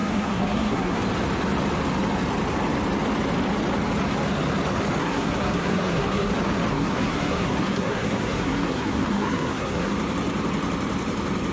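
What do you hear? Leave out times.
Standard combine harvester running steadily under load while it cuts and threshes paddy: a loud, even machine noise with a steady engine hum underneath.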